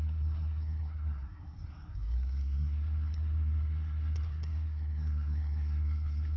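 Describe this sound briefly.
Heavy diesel earthmoving machinery running with a low drone that dips briefly a couple of times, while a reversing alarm beeps steadily.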